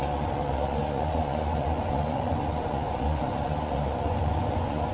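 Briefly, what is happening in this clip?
Schindler passenger lift car travelling down, heard from inside the car.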